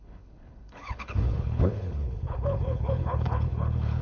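Honda CBR650R's inline-four engine starting about a second in and settling into a steady idle.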